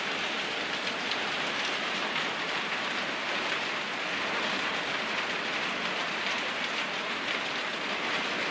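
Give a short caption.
Heavy hail with rain pelting wet ground: a dense, steady hiss of countless small hailstone impacts.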